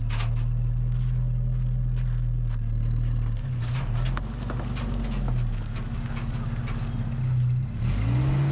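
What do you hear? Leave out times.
A motor running steadily with a low hum.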